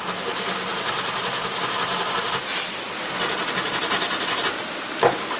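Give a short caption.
Coloured pencil shading on paper: a faint, steady scratching of a hard, waxy pencil lead rubbed back and forth.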